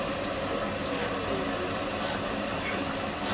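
Steady hiss of battered onion frying in a kadai of hot oil over a stove burner, with a few faint clicks.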